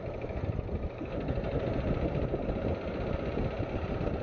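Motorcycle engine running while being ridden, with a steady rush of wind and road noise on the microphone.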